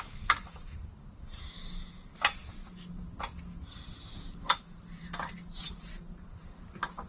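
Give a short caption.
BMW crankshaft turned slowly by hand in the engine block while resting on its two end main bearings: scattered light metallic clicks and short stretches of faint rubbing as it rotates.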